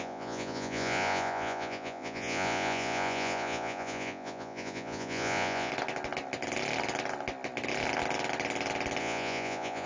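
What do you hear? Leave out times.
Small Sachs Stamo two-stroke engine pull-started on part choke: it stutters a few times.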